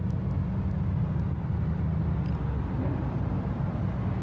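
Car engines running with a steady low rumble.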